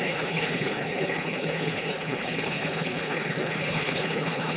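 Turboprop engine of a military transport aircraft running on the ground: a steady, loud rushing noise with a constant low hum underneath.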